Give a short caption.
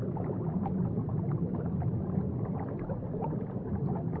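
Steady low underwater rumble with bubbling and gurgling water.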